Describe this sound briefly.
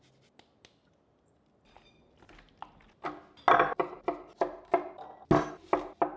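Kitchen prep sounds: a knife cutting on a cutting board and clinks against a stainless-steel mixing bowl, as scattered knocks with quiet gaps.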